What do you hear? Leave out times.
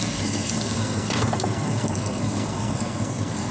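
Water from a kitchen faucet running steadily into a black stainless steel workstation sink.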